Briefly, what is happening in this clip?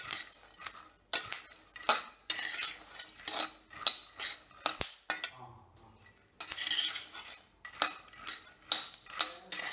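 Flat metal spatula scraping and stirring raw peanuts as they roast in a heavy black pan: irregular scrapes against the pan and the rattle of the nuts.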